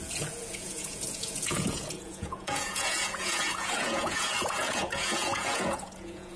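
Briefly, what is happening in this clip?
Water sloshing and splashing in an enamel pot as a hand swishes a peeled potato around in it.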